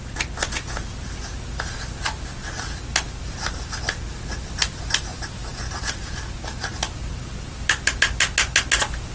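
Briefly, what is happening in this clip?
Metal pick scraping pressed eyeshadow out of its plastic compact.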